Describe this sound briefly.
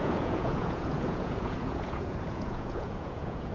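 Shallow sea water washing and foaming over a rocky reef flat, a steady rushing noise that slowly gets quieter.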